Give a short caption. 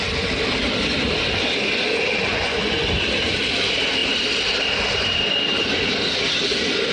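PKP Intercity passenger coaches rolling past close by.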